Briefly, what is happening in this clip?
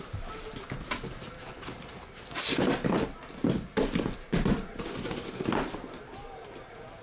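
A cardboard shipping case being opened and the shrink-wrapped card boxes inside handled: scattered rustling, scraping and knocks of cardboard and plastic wrap.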